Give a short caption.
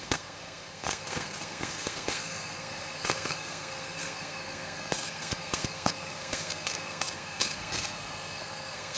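Surgical instruments clicking and tapping during open surgery.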